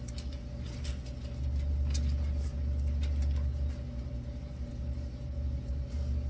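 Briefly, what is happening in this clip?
Steady low room rumble with a faint constant hum, typical of a classroom's ventilation, with a few faint scattered clicks and paper rustles.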